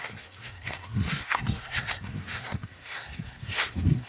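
Footsteps through tall grass: irregular swishing and rustling strokes, with a few dull low thuds from about a second in.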